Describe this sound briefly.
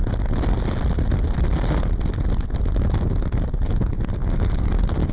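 Heavy, steady wind buffeting the microphone of a camera carried at speed over snow.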